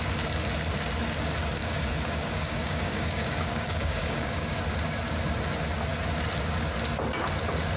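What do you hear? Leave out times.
Minced meat and spinach sizzling as they are stir-fried in a nonstick frying pan.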